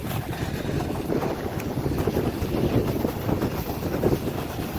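Wind rushing over the microphone while skiing downhill, with the steady hiss and scrape of skis sliding over packed snow.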